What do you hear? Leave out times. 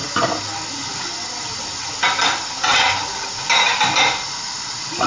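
Kitchen tap running steadily into the sink while dishes are washed by hand.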